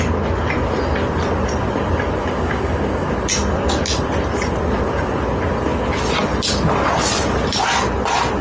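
A spoon scraping and clicking against a plastic takeout bowl as food is scooped up. There are a few faint clicks near the middle, then a quicker run of scrapes and taps in the last few seconds.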